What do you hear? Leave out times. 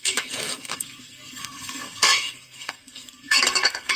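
Metal spoon stirring and tossing roasted Indian trumpet-tree pods and snails in a metal bowl: irregular scrapes and clanks, the bowl ringing briefly after some strikes.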